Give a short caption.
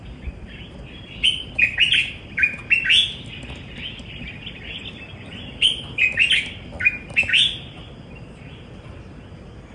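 Birds singing in the morning.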